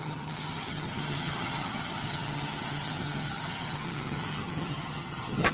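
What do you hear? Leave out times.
Combine harvester running steadily as it cuts the crop: an even mechanical drone with several steady tones.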